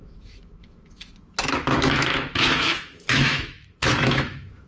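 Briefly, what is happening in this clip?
Plastic toy guns and accessories being set down and shuffled on a tabletop: a run of about six short clattering knocks.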